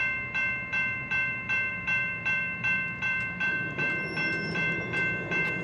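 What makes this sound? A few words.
crossing bell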